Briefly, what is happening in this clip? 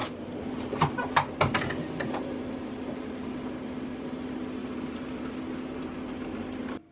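A microwave oven running with a steady hum while a chef's knife chops cabbage and green onion on a wooden cutting board, in sharp, irregular knocks.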